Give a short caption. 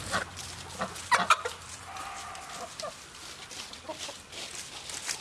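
Chickens clucking.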